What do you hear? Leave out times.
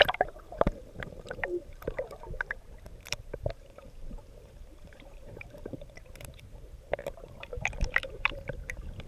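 Water sloshing and gurgling around a camera bobbing at the sea surface and dipping under it, with irregular sharp splashes and a steady hum underneath.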